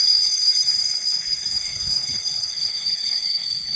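Steam whistle on a camote vendor's sweet-potato steamer cart, blowing one continuous shrill whistle from the cart's steam, its pitch sinking slightly near the end.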